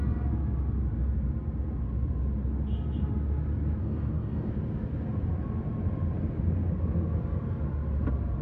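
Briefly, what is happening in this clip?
A car's engine and road noise heard from inside the cabin while driving: a steady low rumble, with a few brief higher sounds from the traffic around it.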